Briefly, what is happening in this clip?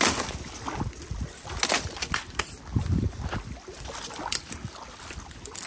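Dry twigs snapping and clicking as they are broken and laid into a stone fire ring, in sharp, irregular cracks over a soft rustle of dry leaves.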